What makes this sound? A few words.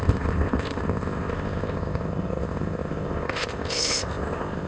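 fishing reel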